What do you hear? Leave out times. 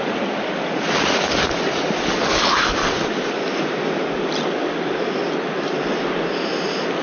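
Steady rushing of a trout stream's flowing water.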